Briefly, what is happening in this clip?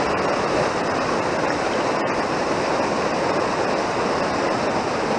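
Fast-flowing mountain river rushing over a stony bed, a steady, even rush of water.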